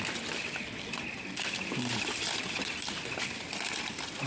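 Rustling and scattered crackles of durian leaves and twigs as hands pull and bend a young durian tree's branches to shape it.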